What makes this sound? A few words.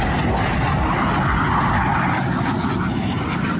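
jet engine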